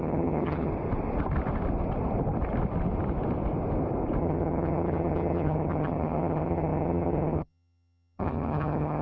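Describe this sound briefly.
Whitewater rushing and splashing around a kayak running a rapid, heard from a camera on the boat.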